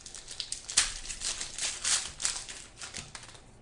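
Foil trading-card pack wrapper being torn open and crinkled by hand, an irregular run of crackles that thins out after about three and a half seconds.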